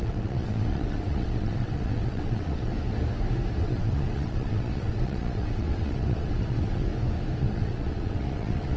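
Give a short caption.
Steady low rumble of a Mitsubishi lift car travelling in its shaft, heard from inside the car.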